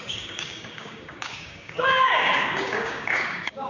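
A table tennis ball clicking sharply on bats and table about twice a second in a rally. About halfway through, a loud voice, a player's shout, rises over it for a second or so.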